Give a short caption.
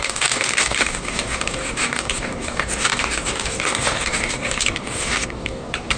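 Crinkling and rustling of MRE foil-laminate pouches and a cardboard ration carton as they are handled, with many sharp crackles.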